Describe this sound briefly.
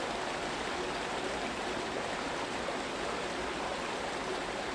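Stream water running steadily among rocks.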